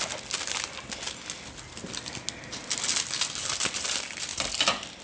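Foil Pop-Tarts wrapper being handled and opened, crinkling with a continuous run of small crackles.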